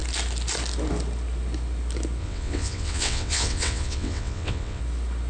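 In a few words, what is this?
foil wrapper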